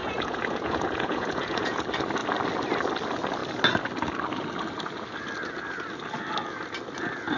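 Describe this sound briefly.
Chicken and tomato gravy boiling in a large aluminium pot over a wood fire, a steady bubbling hiss.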